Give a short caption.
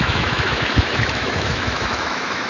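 Shallow stream running and trickling over rock ledges in a steady rush.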